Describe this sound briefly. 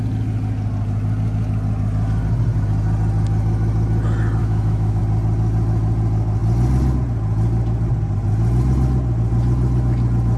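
Twin-turbocharged Ford Coyote 5.0 V8 in a Mustang GT, running steadily at the starting line.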